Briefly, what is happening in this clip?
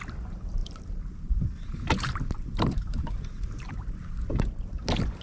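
Water splashing and lapping against a fishing kayak in short, irregular splashes, over a steady low rumble.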